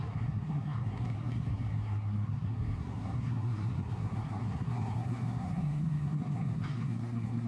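1968 Chevrolet Chevelle drag car's engine running at low revs as the car creeps along, a steady deep exhaust note with no hard revving.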